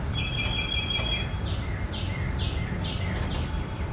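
A bird singing faintly: a short held whistle, then a run of about five quick down-slurred notes, over a low steady outdoor rumble.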